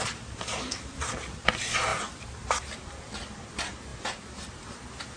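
A spatula scraping and pushing flour around a metal baking tray, a string of soft, irregular rubbing strokes, with one sharper click and a brief hiss of sliding powder a little past one and a half seconds in.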